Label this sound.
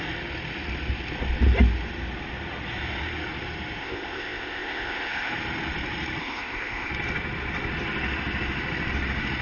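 camera handling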